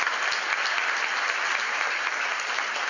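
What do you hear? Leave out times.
Large concert-hall audience applauding steadily right after the final chord of a piano concerto: dense, even clapping with no letup.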